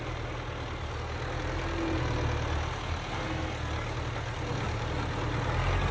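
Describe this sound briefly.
Belarus 925 tractor's diesel engine running under load while its rear-mounted rotary tiller churns dry soil, a steady low drone.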